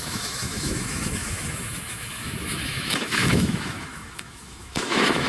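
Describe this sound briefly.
Small 'Double Thunder' firework hissing as it burns and throws sparks.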